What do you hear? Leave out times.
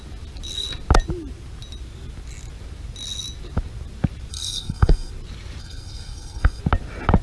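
Handling noise from rigging fishing tackle next to a body-worn microphone.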